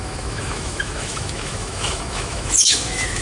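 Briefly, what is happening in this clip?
Rustling in a leafy tree canopy with scattered small clicks and chirps.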